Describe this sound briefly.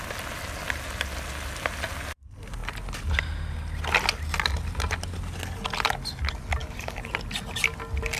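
Snails and chopped chilli simmering in a pan over a wood fire: a steady fizzing sizzle of bubbling liquid with fine crackles.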